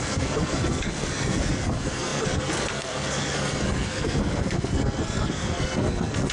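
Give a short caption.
Honey sachet packaging machine running, a steady mechanical din with repeated sharp clicks and knocks from its moving parts.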